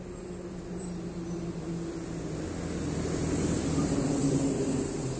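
A bus engine running as the bus comes up close along the road, growing louder and peaking about four seconds in with a rising hiss before easing off.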